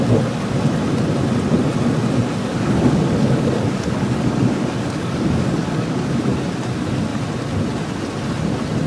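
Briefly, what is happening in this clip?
Steady rain hissing.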